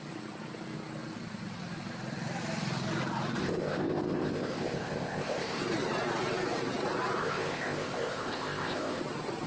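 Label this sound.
vehicle engine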